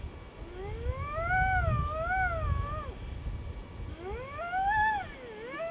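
Long, wavering animal cries that slide up and fall back in pitch, overlapping near the end, over a low wind rumble on the microphone.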